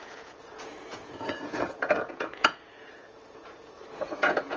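Metal tortilla press being handled, closed and pressed: clanks and knocks of the lid and lever, in two groups, about two seconds in and again near the end.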